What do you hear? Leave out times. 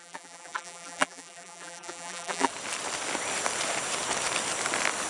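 A stiff black plastic meal tray handled and turned over in the hands.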